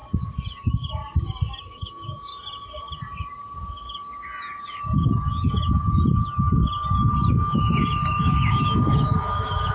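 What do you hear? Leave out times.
Wind gusting on the microphone in surges, with birds chirping and a steady high insect buzz.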